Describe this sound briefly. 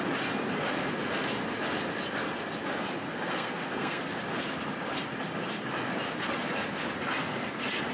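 Freight train of open wagons hauled by an ÖBB electric locomotive passing close by.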